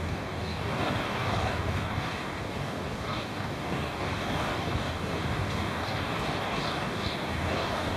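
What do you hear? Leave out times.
Small sea waves splashing and washing in irregular surges, with wind rumbling on the microphone.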